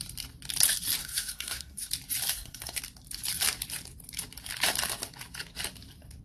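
Foil wrapper of a Panini Playoff football card pack being torn open and crinkled by hand: a continuous run of crinkling and tearing that dies away about six seconds in.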